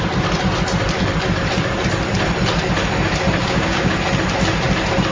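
1925 American 18-inch belt-driven engine lathe running, its spinning chuck, gearing and flat belts making a steady, fast rhythmic clatter.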